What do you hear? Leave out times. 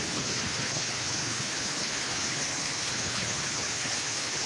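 Muddy floodwater of a swollen mountain river rushing and churning in a loud, steady torrent.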